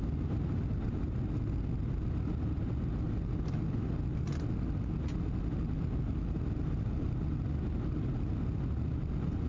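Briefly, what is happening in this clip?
Steady jet engine and airflow noise inside the passenger cabin of a Boeing 747-400 in the climb after takeoff.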